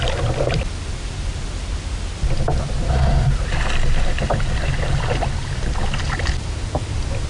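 Water lapping and splashing around a Shadowcaster kayak, with scattered knocks on the hull and a steady low rumble underneath. The level steps up about two seconds in.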